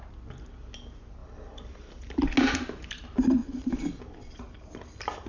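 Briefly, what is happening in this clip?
Wooden chopsticks and a wooden spoon clicking and scraping against a bowl as the last noodles are pushed out of it.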